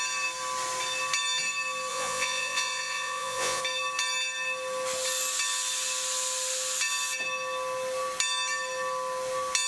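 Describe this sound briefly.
Standing 2-8-2 Mikado steam locomotive No. 45 venting steam: a steady hiss with a constant high whine.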